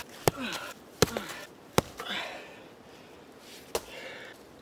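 Repeated blows of a heavy hand tool striking volcanic rock: about four strikes in quick succession, a pause, then two more, each followed by a short ring that drops in pitch.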